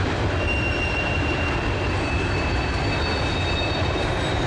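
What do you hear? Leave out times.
Freight train of tank cars rolling by: a steady, loud rumble of wheels on the rails.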